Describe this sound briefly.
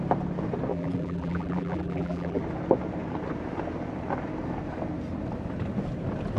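A 4x4's engine running at low speed as it crawls over a rocky trail, heard from inside the cab, with scattered knocks and clatters of tyres and body on loose rock.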